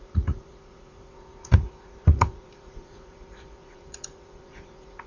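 Separate clicks of a computer mouse and keyboard keys. Three firmer clicks with a dull thump come in the first two and a half seconds, followed by a few lighter ticks near the end.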